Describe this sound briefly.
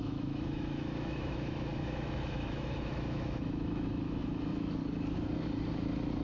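Dirt bike engine running at a fairly steady pace while riding.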